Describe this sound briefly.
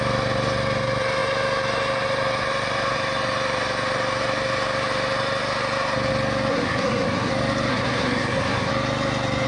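Small petrol engine of a Pasquali two-wheeled tractor running steadily while its rotary plough works through the soil.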